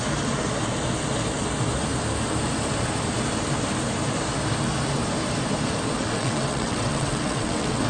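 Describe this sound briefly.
An engine running steadily close by: an even low hum under a broad hiss.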